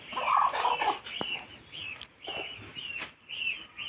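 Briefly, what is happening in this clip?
Domestic hen clucking and calling.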